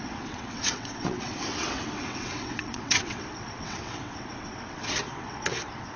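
Plastic spreader smearing Kevlar-reinforced filler over a fiberglass canoe hull: a quiet, soft scraping with a few short, sharper scrapes about a half, two and a half and four and a half seconds in.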